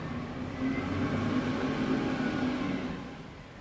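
Garbage truck passing, a steady engine drone that fades away near the end.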